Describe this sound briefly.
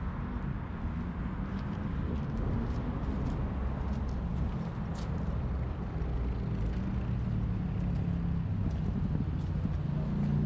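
City road traffic.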